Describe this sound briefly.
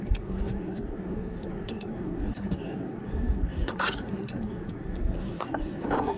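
Plastic Lego bricks and plates being handled and pressed together: irregular sharp clicks and snaps, with a couple of brief scraping rustles of pieces, over a faint steady hum.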